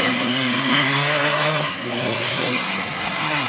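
Small motocross bike engines revving hard and easing off as riders race on a dirt track, more than one engine at once, their pitch rising and falling.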